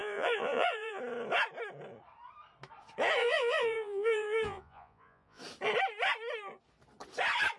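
A dog in a wire-doored pet carrier giving repeated high, wavering whining cries in four bouts, with short gaps between them.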